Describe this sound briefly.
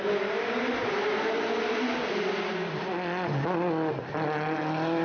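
Lancia Delta HF Integrale Evo rally car's turbocharged four-cylinder engine accelerating hard, its pitch climbing and falling through gear changes.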